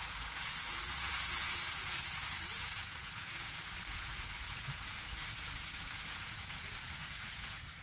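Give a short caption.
Seasoned chicken breast sizzling in hot oil in a cast-iron skillet.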